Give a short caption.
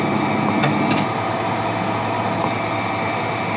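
Solidoodle Press 3D printer running, with a steady fan noise.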